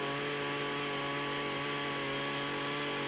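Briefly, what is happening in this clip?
Stihl chainsaw running at high revs as it cuts a groove along the edge of a wooden board.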